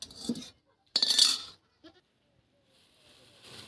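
A goat bleats once, loudly, about a second in. It is the loudest sound, with a few quieter short sounds just before it.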